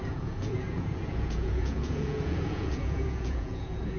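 A steady low rumble of background noise, with faint voices and a few light clicks.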